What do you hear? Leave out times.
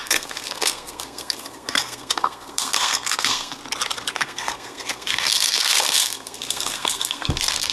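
Hands opening a cardboard blind box and crinkling and tearing open a foil wrapper around a small figure: scattered crisp crackles.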